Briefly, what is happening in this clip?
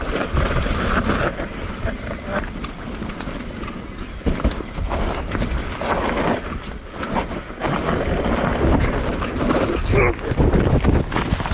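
Mountain bike descending rough, muddy singletrack: tyres and frame rattling over dirt, roots and rocks, with wind on the microphone and the rear freehub ticking fast in stretches while coasting.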